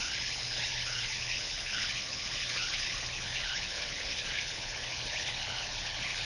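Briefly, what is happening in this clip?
Steady, high buzzing chorus of summer insects in woodland.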